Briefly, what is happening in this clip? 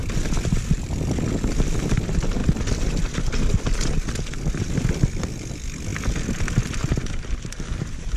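Mountain bike descending a dirt forest trail: a continuous loud rumble of tyres on dirt and wind on the microphone, with constant clatter and rattle from the bike over roots and rocks.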